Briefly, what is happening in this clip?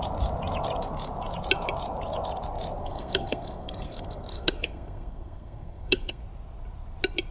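Wood campfire crackling.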